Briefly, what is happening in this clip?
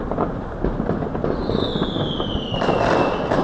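Many fireworks going off at once.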